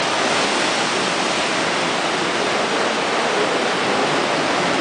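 Seawater surging and churning over rocks inside a sea cave: a steady, unbroken rush of surf.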